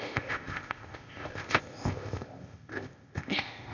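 A dog moving about on carpet close by: irregular soft knocks and clicks, about half a dozen, the loudest a little under two seconds in and a pair near three and a half seconds in.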